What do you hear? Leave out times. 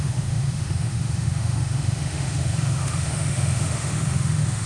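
Steady low outdoor rumble with an even hiss above it, unchanging throughout.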